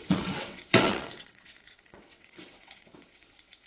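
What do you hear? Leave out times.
Old gear oil draining from a lathe headstock's drain hole in a thin stream into a bucket, pattering and dripping.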